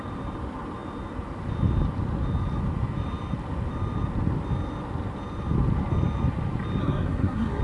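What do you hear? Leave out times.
Ground-support vehicle's backup alarm beeping in an even, repeating series while an aircraft tug moves the Airbus A220, over the low running of an engine.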